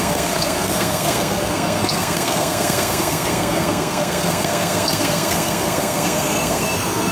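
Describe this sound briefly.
Wine bottle labeling machine running.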